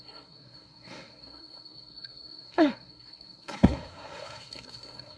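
A neodymium fishing magnet on its rope lands in the river with a single splash about three and a half seconds in, a deep plunk followed by about a second of spray. A short grunt of effort comes just before it, as the magnet is thrown.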